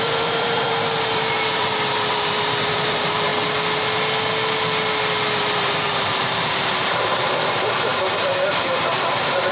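Rushing airflow over a Pilatus B4 glider's cockpit in flight, with a steady whistle that drifts gently up and down in pitch. About seven seconds in, the whistle breaks off and the sound grows louder and more uneven.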